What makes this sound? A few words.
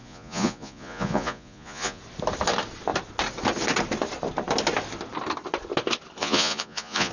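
wood stove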